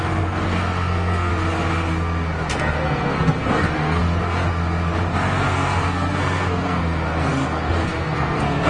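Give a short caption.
Camaro race car's engine heard from inside the cockpit, running loud and fairly steady at moderate revs, its pitch rising and falling gently with the throttle.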